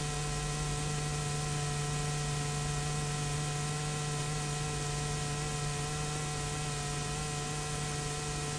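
Steady low hum with several faint steady tones over an even hiss: the noise of a blank stretch of videotape playing back.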